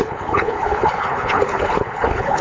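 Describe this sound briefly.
Underwater sound picked up by a camera held below the surface while snorkeling: a steady hiss thick with fast clicks and crackles.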